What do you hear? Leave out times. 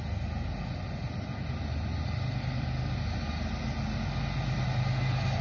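Union Pacific diesel locomotives leading an eastbound freight train out of a snow shed, their engines a loud, steady low drone that grows louder as they approach.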